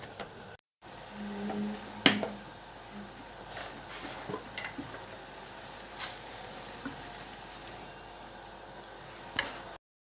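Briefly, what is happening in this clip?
A few light clicks of wooden chopsticks against a plate.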